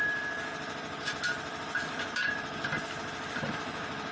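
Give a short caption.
Steel on steel.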